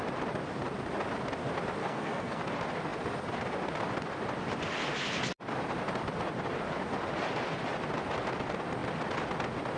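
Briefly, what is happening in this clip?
Steady rush of wind on the microphone of a moving motorcycle at road speed, mixed with road noise.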